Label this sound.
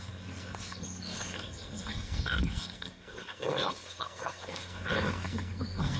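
puppy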